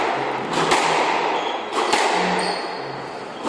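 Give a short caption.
Squash rally in an echoing court.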